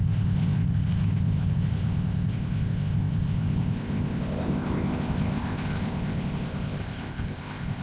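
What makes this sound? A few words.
race car engine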